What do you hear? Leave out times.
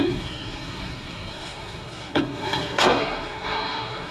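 Metalworking on a steel pallet-truck body.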